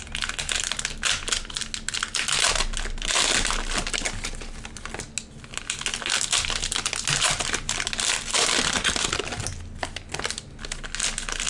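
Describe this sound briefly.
Cellophane wrappers of Panini Prizm basketball cello packs being torn open and crinkled by hand, in irregular bursts of rustling.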